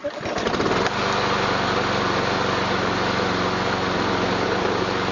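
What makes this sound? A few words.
lawn mower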